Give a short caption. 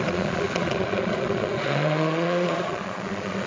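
Subaru WRX STI's turbocharged flat-four engine running on a dyno, revving up in about five rising sweeps that each drop back.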